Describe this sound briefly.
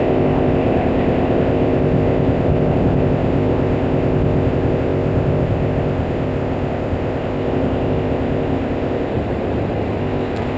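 Steady rushing beach ambience of wind and ocean surf, with a low rumble underneath.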